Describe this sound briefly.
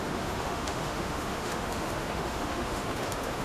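Gentle rain falling steadily, an even hiss with scattered sharp ticks of single drops hitting a surface.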